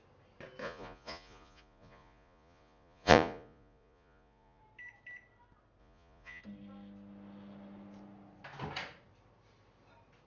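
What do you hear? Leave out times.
Irregular knocks and clatter of kitchen things being handled and set down on a countertop.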